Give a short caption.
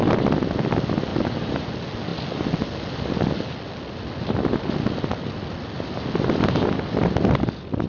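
Wind rushing over the microphone of a camera riding on a flying radio-controlled foam airplane.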